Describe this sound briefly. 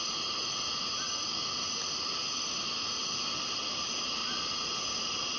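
Steady chorus of Borneo rainforest cicadas: several high, even buzzing tones held without a break over a faint hiss.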